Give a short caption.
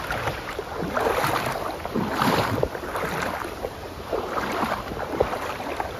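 Splashing of wading steps through a shallow river over the steady sound of the flowing water.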